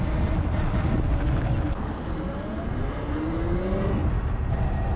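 Wind rushing over the microphone while riding, a dense low rumble throughout. Under it, a vehicle's motor whine rises in pitch about halfway through as it speeds up, then holds a steady tone near the end.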